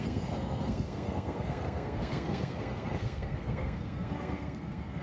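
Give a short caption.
Argo Wilis passenger train running past on the rails.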